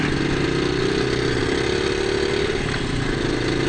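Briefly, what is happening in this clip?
Small four-stroke single-cylinder engine of a 1975 Honda Mini Trail accelerating hard from a standing start.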